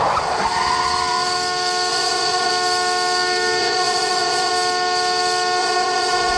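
A car horn sounding one long, unbroken, steady blare, starting about half a second in, as from a crashed car with its horn held on.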